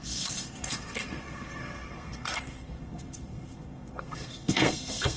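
Paper and plastic sticker sheets being handled: faint rustles and a few light clicks, then a louder rustle and slide about four and a half seconds in as the planner is moved on the table.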